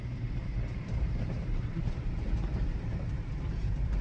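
Hino truck's diesel engine running at cruising speed with tyre and road noise, heard from inside the cab as a steady low rumble.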